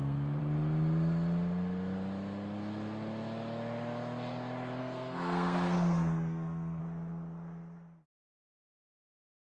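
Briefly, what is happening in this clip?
Jeep Wrangler's V6 through a Flowmaster American Thunder cat-back exhaust with an HP2 muffler, accelerating with the exhaust note rising steadily.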